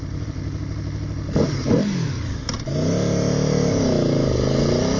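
Aprilia Tuono motorcycle engine pulling away from a standstill and accelerating. After a quick dip and rise in pitch, the note climbs steadily, drops once about two-thirds of the way in, and climbs again.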